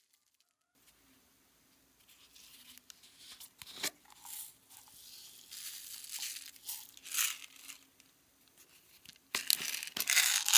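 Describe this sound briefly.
Small plastic beads and sprinkles poured out of plastic containers, rattling and hissing in several bursts.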